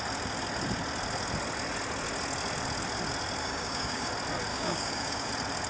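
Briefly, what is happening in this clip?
Kirovets K-700 tractor's diesel engine running steadily.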